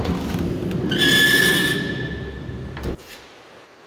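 Ford Transit van's sliding side door unlatched with a click and rolled open along its track, rumbling for about three seconds with a high squeak partway through, then stopping with a knock at the fully open position.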